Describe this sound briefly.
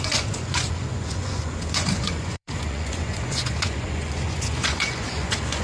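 Scattered sharp clicks and light knocks at irregular intervals over a steady low hum.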